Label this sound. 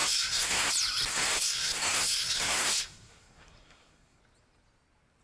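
air hydraulic jack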